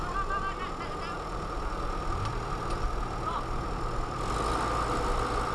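Diesel engine of heavy earthmoving machinery running steadily. A lower steady hum joins about two and a half seconds in, and the sound grows fuller and hissier from about four seconds in.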